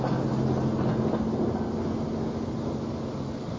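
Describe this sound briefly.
Model BR Class 08 diesel shunter running past on the layout's track.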